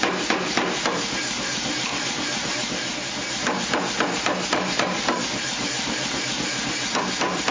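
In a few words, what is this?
hammer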